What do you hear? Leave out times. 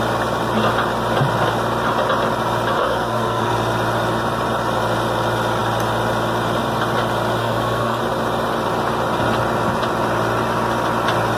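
Caterpillar 416E backhoe loader's diesel engine running steadily as its backhoe arm works through brush, with a few short cracks over the drone.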